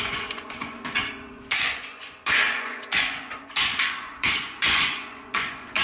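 Hammer blows on a stainless steel washing machine drum, knocking out its crimped-on plastic bottom: a steady series of strikes, a little under two a second, each ringing briefly before it fades.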